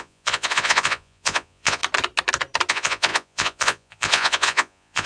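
Typing on a computer keyboard: quick runs of keystroke clicks with short pauses between them.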